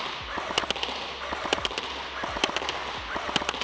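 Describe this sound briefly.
SVU-AS airsoft electric bullpup rifle firing full-auto, its gearbox cycling rapidly in a long stream of fast cracks, with BBs smacking into a cardboard-backed paper target.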